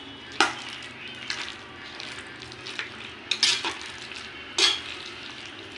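Metal slotted spoon stirring and scraping fried mushrooms through a thick sauce in a metal pan, a handful of separate scrapes about a second apart. A faint steady sizzle runs underneath on a low flame.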